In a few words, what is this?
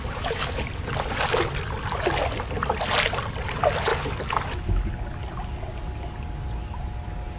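kayak paddle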